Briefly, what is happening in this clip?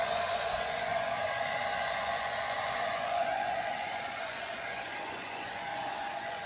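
Handheld hair dryer running steadily, blowing on a wet puppy's coat.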